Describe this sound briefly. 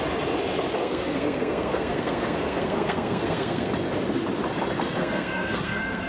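Freight train cars rolling past close by: a steady rumble of wheels on rail with repeated clicks as the wheels cross rail joints.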